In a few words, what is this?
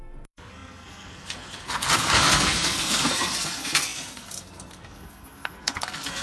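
breaking glass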